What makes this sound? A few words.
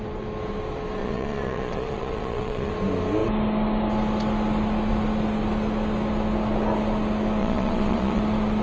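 engine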